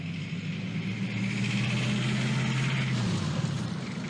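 Motor vehicle engine running close by, a steady low drone with a haze of road noise over it, which drops away shortly before the end.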